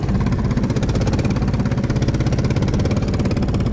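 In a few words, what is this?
engine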